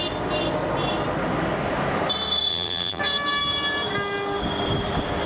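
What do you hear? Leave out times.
A line of trucks passing one after another, sounding their horns.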